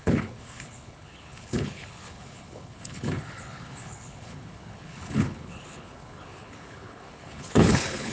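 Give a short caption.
Stunt scooter being ridden and landed on a plywood board during trick attempts: a scattered series of sharp knocks and clattering bangs from the deck and wheels hitting the wood.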